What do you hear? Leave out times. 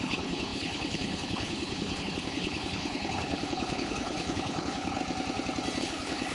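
A sawmill's vertical band saw running steadily while planks of waru wood are fed through the blade. Its drive makes a constant engine-like drone with a fast, even pulse.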